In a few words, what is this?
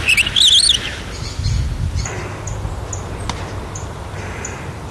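bird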